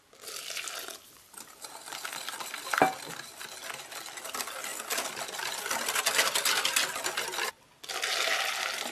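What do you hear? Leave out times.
Wire whisk beating hot lemon syrup into egg yolk, sugar and cornstarch in a glass bowl: rapid clinking of the wires on the glass and sloshing liquid, in two long stretches as the syrup is added in two parts. A shorter splash of liquid follows, and a few sharp knocks of the pan.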